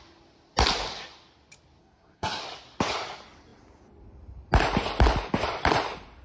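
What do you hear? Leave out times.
Handgun shots fired in fast strings on a competition shooting stage: about sixteen shots, in quick pairs and short runs.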